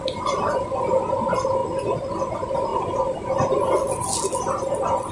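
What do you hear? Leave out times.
Candy front-loading washing machine during its rinse and spin cycle: water gurgling and sloshing inside over a steady hum, with a few light clicks.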